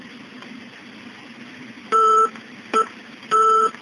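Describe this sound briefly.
Morse code keyed by hand on a Morse key, heard as a steady beep tone from a signal generator played through a small bare loudspeaker. It comes as short and long beeps in groups, with pauses between the groups.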